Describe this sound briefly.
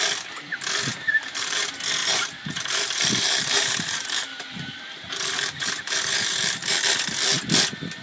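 Heavy big-game fishing reel being cranked by hand, its gears giving an uneven mechanical clicking as line is wound in.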